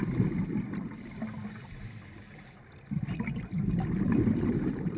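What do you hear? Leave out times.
Scuba diver breathing through a regulator, heard underwater.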